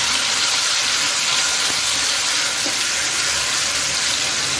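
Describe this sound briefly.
Ginger-garlic and green chilli paste frying in hot oil, a steady sizzle, with a spatula stirring it around the pan.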